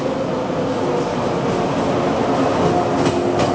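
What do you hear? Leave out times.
Shinano Railway 115 series electric train pulling in: the rumble of its wheels and motors builds, with tones falling in pitch as it slows.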